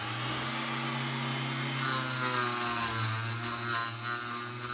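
Parkside PGS 500 A1 500 W die grinder running at high speed with a twisted-knot wire brush, its whine rising as it comes up to speed at the start, then held steady. The spinning wire brush scrubs against a welded steel tube, adding a rough scratchy hiss that grows about one and a half seconds in.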